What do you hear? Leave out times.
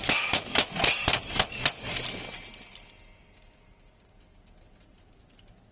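Rapid gunfire fired into a car's windshield, heard from inside the car.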